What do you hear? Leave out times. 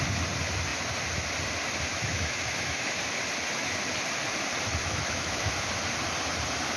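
Artificial waterfall cascading over stacked rocks into a pond: a steady, dense rush of falling water.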